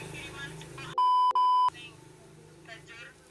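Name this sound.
censor bleep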